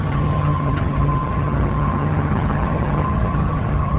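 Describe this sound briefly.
City street traffic.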